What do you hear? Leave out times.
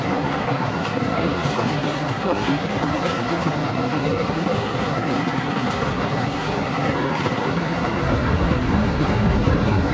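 JR new rapid electric train running at speed, heard from inside the front cab.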